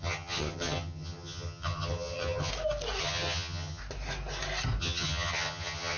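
Light clinks and knocks of kitchenware as a glass baking dish and a ceramic plate are handled, with a sharper knock about five seconds in.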